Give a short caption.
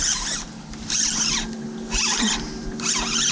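Daiwa BG 3500 spinning reel being cranked as a hooked striped bass is reeled in.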